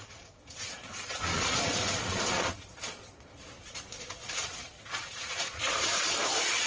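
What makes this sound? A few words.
peel ply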